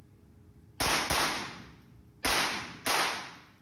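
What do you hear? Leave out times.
Eight pistol shots fired in four quick pairs, each shot ringing out in a reverberant indoor range.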